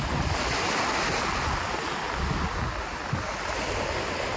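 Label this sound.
sea waves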